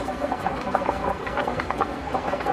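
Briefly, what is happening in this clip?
A large stockpot of bean soup boiling on an electric stove: steady bubbling with small pops and crackles.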